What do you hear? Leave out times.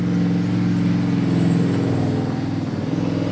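Nissan Patrol Y62's 5.6-litre petrol V8 running at low, steady revs under load on a slow 4WD hill climb: a low, even drone with small shifts in pitch.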